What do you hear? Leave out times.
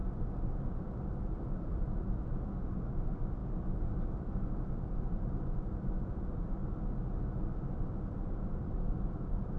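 Fire engine idling: a steady, unchanging low engine drone with an even hum.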